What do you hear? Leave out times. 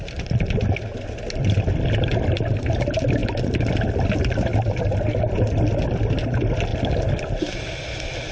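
Steady low rushing of sea water.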